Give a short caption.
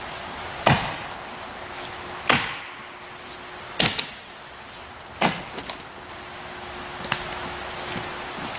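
Jersey-pattern axe with a 3.5-pound head chopping into felled white ash.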